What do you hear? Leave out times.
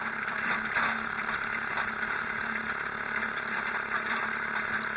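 Maytag Model 72 twin-cylinder two-stroke washing-machine engine running steadily, driving a motor bicycle under way, picked up by a small bike-mounted action camera's poor microphone.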